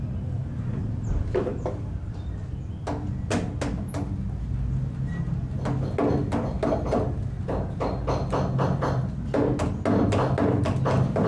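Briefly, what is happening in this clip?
Irregular knocks and taps, many in quick runs, some with a short ringing tone, over a low steady hum.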